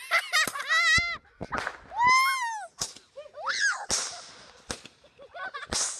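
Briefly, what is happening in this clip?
Small consumer fireworks going off: a string of sharp pops and cracks.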